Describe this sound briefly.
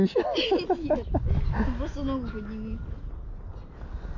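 Voices without clear words.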